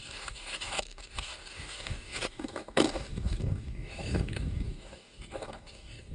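Mountain bike rolling down a rough dirt track, heard from a handlebar-mounted camera: irregular rattling and knocking from the bike, with a sharp knock about three seconds in and a low rumble after it.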